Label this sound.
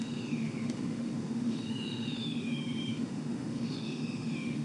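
cat meow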